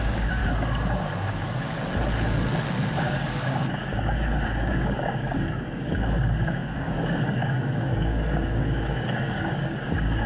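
Wind buffeting the boat-mounted camera's microphone in gusts, over water rushing along the hull of a surfski being paddled downwind through choppy sea. A bright hiss of rushing water and spray fades about three and a half seconds in, and a paddle stroke splashes near the end.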